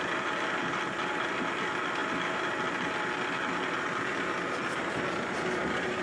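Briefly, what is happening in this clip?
Metal lathe running under power from an old electric motor, with the carriage power feed engaged and the carriage moving slowly: a steady mechanical running noise from the gearing and feed mechanism, with a fine, rapid, even clatter.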